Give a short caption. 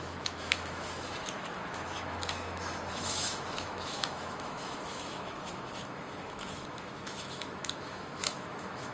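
A square sheet of origami paper being folded and creased by hand: scattered crisp crackles and rustles of the paper over a steady background hiss.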